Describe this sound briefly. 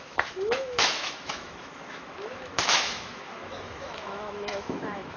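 Firecrackers going off one at a time: sharp bangs at irregular intervals, four loud ones and several smaller pops, the loud ones with a short echoing tail.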